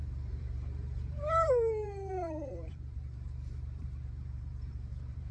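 An Alaskan malamute gives one long vocal call about one and a half seconds in, rising briefly and then sliding down in pitch, over the steady low rumble of a Mini convertible's engine idling.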